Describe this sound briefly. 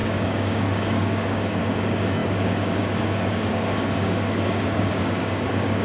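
Steady low hum with an even hiss: the hall's background noise through a live microphone, with no distinct events.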